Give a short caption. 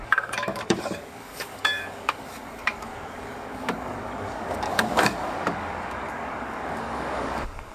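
Hand tools working on a BMW E46 engine bay.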